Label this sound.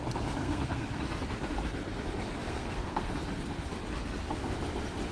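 freight train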